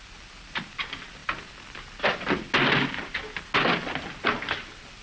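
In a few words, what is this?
double bass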